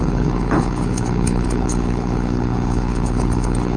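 Steel barber's scissors snipping hair, a scatter of light metallic clicks, over a steady background hum. A brief louder knock comes just under a second in.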